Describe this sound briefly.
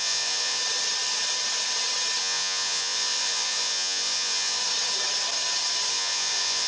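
CNC router spindle running steadily as its bit mills a polystyrene foam block held on the rotary axis: a constant high-pitched whine over a steady hiss.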